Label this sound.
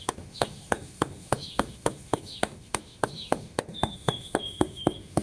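clicking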